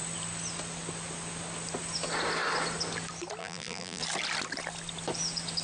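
Water splashing and sloshing, with two louder splashes about two and four seconds in and scattered knocks and clicks, as a freshly caught largemouth bass is handled over the water.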